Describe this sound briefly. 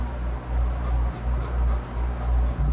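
Pencil scratching on sketchbook paper.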